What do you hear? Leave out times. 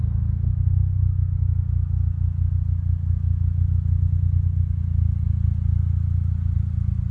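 2003 Toyota Celica GT-S's 1.8-litre four-cylinder idling through an Invidia catback exhaust: a steady, deep exhaust rumble.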